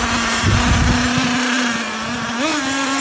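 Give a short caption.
Small two-stroke glow (nitro) engine of a 1/10 on-road RC car running on a test drive after service for a seized engine, settling to a steady buzz between repeated bursts of revving up and down as the car drives past. The revs rise and fall several times.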